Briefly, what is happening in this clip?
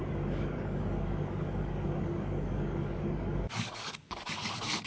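A steady low hum.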